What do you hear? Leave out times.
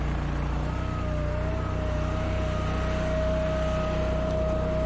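Timberwolf Alpha 6 hydraulic log splitter running steadily on its engine, with a high whine over the engine hum.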